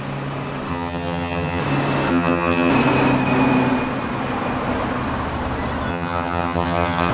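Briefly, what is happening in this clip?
Busy train-station concourse ambience: a steady low rumble under the noise of a crowd moving about, swelling and easing in loudness.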